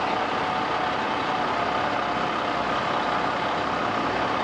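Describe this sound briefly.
A 1997 Ford L8000 vacuum/jetter truck running steadily on its Cummins L10 turbo diesel, a loud unbroken machine noise with several steady whining tones over it.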